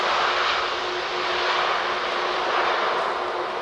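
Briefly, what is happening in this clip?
Twin GE90 jet engines of a Boeing 777 freighter during touchdown and landing roll.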